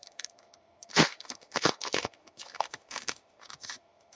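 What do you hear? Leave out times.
A foil baseball card pack crinkling in the hands and being torn open.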